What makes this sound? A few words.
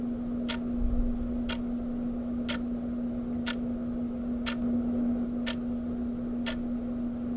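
clock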